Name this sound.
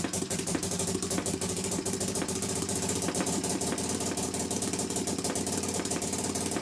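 model engine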